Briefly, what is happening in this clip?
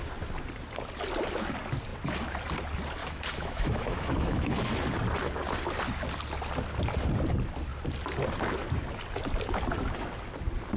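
Kayak paddle strokes splashing in a shallow, rippling river, with water rushing along the hull and wind buffeting the microphone. A few sharp knocks come through.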